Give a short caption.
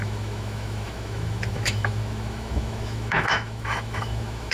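Small metallic clicks and clinks of a Martin 3930 spinning reel's spool being slid back onto its shaft and seated.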